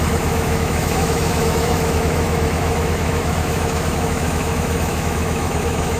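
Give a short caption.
Tractor diesel engine running steadily under load as it belt-drives a crop thresher, with the thresher drum's steady hum over the engine note.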